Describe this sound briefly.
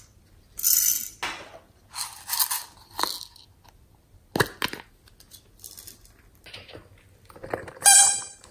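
Hands working glossy slime topped with foam slime and clay: scattered small clicks and taps as bits are added.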